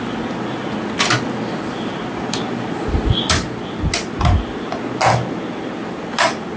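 Plastic laptop case being handled, giving about eight sharp, irregular clicks and light knocks over a steady faint hiss.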